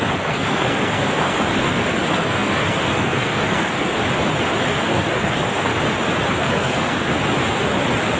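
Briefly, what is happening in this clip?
Steady, even hiss of gas rushing through the unloading line and valves of a liquid oxygen tank trailer during unloading, unchanging throughout.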